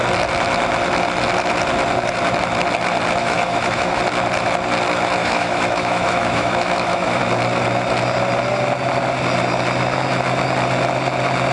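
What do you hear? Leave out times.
TBS Discovery quadcopter's electric motors and propellers whirring faintly and steadily, their pitch stepping up and down several times in flight.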